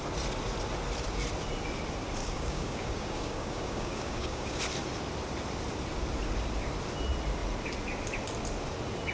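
Wind blowing outdoors, a steady low rumble on the microphone that swells in a gust about six and a half seconds in. Scattered short, high bird chirps sound over it.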